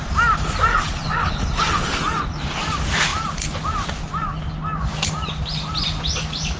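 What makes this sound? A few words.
bird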